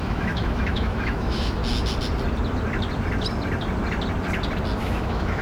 Ln., Sec., Longmi Rd., Bali Dist., New Taipei City - Birds singing
Birds singing, Traffic Sound
Binaural recordings, Sony PCM D50 +Soundman OKM II